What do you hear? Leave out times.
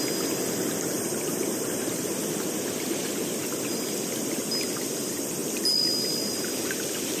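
Steady rush of running water, with a few brief high-pitched whistles over it.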